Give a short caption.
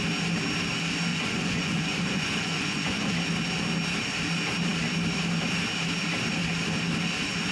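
Crossed-gantry 3D printer running a high-speed print: the toolhead's stepper motors and belts buzzing as it darts back and forth, over the rush of its cooling fans. A steady hum runs under a thin high whine.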